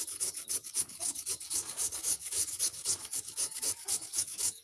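Raw potato being grated by hand on a flat stainless-steel grater against a wooden board: quick, regular rasping strokes that stop shortly before the end.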